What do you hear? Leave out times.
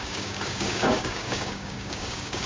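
A parcel being unwrapped by hand: plastic wrap crinkling and packing tape ripping, as an irregular run of rustles with a few sharper rips.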